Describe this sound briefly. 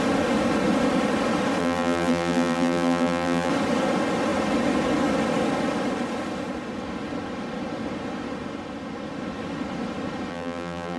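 Whitewater rapids of a swift, high-running mountain river rushing steadily.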